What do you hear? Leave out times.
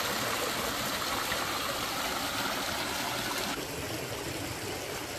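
A small mountain stream running and splashing down a mossy rock cascade, a steady rushing of water.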